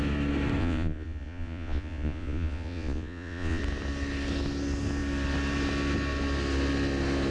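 Small motorboat's engine running steadily at speed, with wind buffeting the microphone.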